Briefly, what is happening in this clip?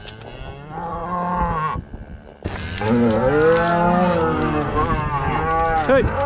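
A herd of beef cattle mooing while being driven.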